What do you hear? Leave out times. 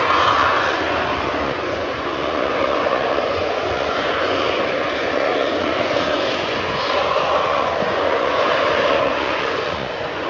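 The turbojet engines of a formation of Snowbirds CT-114 Tutor jets at takeoff power during their takeoff run.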